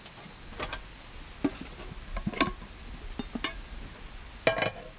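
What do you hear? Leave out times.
Clicks and light metal clunks as a butane canister is locked into a portable gas stove and a frying pan is set on the grate.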